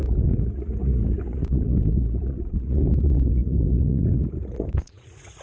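Muffled rumble of water rushing past an underwater camera, with a few faint clicks. It cuts off abruptly near the end, giving way to much quieter surface sound.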